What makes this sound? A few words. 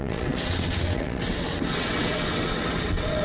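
train air hiss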